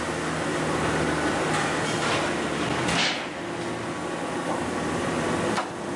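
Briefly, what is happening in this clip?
Steady factory machinery drone with several sharp metal clanks and clatters.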